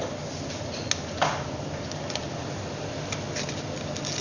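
Steady low hum of air conditioning, with a few light clicks and one short, sharp rustle about one and a half seconds in from Pokémon cards being handled.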